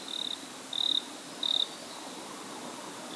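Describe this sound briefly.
Insects chirping in a mountain forest.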